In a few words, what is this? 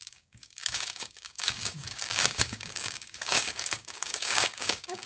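plastic packaging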